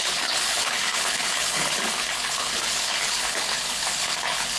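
Pieces of lobster sautéing in hot butter and oil in a sauté pan, sizzling steadily with frequent crackles and pops.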